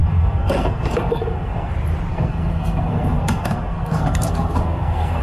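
Fuel nozzle and dispenser being handled at a self-service gas pump for regular gasoline: a few sharp clicks about half a second in and a cluster of clicks a little later, over a steady low hum.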